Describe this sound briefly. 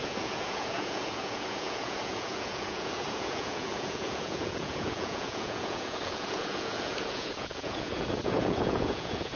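Steady rush of fast-flowing river water at a dam, with wind buffeting the microphone and swelling louder now and then.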